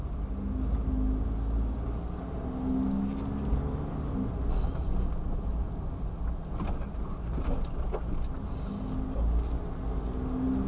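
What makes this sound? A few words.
car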